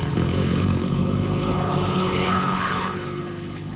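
Racing go-kart engines running hard on track, several at once, their pitch rising and falling as the karts accelerate and pass. The sound drops back a little about three seconds in.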